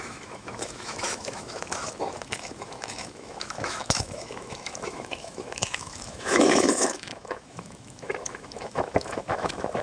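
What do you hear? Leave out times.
Close-miked eating of spicy seafood noodle stew.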